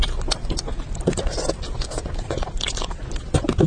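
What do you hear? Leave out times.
Close-miked chewing and biting of cooked fish: a steady run of wet mouth clicks and small crunches.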